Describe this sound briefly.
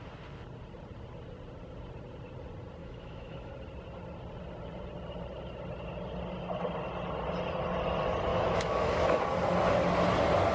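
Keihan electric commuter train running past on the tracks.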